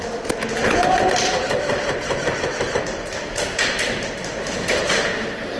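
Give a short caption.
Airsoft gunfire and BB strikes in an indoor close-quarters game.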